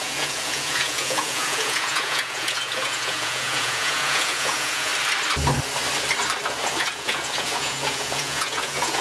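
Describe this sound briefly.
Micro switch automatic assembly machine running: a steady hiss with dense, rapid clicking of its mechanisms.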